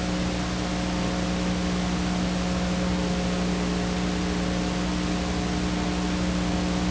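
Steady hiss with a low electrical hum underneath, unchanging throughout, and no other sound.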